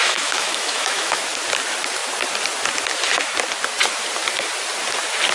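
Light rain: scattered drops ticking irregularly on leaves over a soft, steady hiss.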